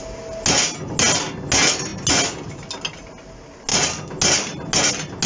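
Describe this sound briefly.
Hammer blows on a piece of scrap gas-bottle steel, flattening it on a workbench.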